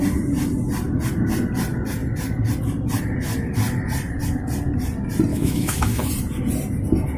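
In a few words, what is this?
crayon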